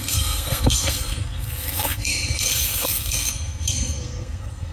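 A young macaque biting and chewing a ripe mango: soft wet clicks and smacks, the sharpest about a second in and others near two and three seconds. High chirping comes and goes in the background.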